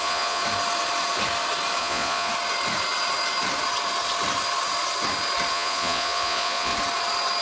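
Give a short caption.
Airless paint sprayer running: a steady motor whine with a hiss of spray.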